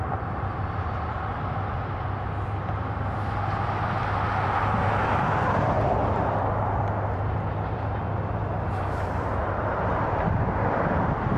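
Diesel freight locomotive of an approaching Norfolk Southern train: a steady low engine drone under a broad rushing noise that swells about four and a half seconds in and again near the end.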